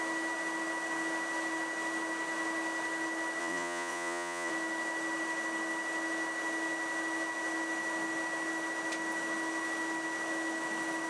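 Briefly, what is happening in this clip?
Fume extraction and filter unit of a laser cutter running, really loud: a steady rushing blower noise with constant whining tones.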